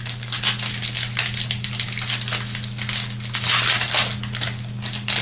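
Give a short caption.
Foil baseball card pack wrapper being torn open and crinkled by hand, in irregular crackly bursts, over a steady low hum.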